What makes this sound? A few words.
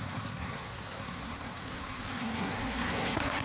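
car engine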